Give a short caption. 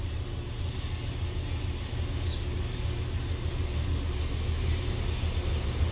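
Low rumble of an approaching loaded freight train's diesel locomotives, growing steadily louder.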